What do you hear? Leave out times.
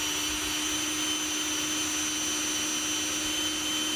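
Electric drill running steadily at speed, driving an oil-priming pump to push oil through a rebuilt 5.3 Gen 3 V8 long block, with a constant whine over the motor noise.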